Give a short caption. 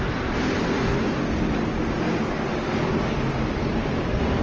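Wind rushing and buffeting over the microphone, with a low steady hum underneath.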